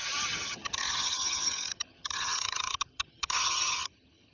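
Penn Senator 9/0 big-game reel buzzing as a running shark pulls line off the spool. The fast, even ratcheting comes in runs of about a second with short breaks and dies down about four seconds in.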